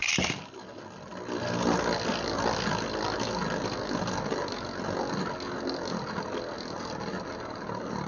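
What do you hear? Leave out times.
Two Beyblade Burst spinning tops, Voltreak V2 and Sprizen S2, spinning and clashing on a plastic stadium floor.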